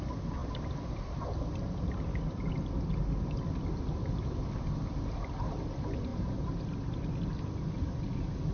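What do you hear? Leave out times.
Swimming pool water pouring and splashing steadily, the surface stirred by the pool's jets.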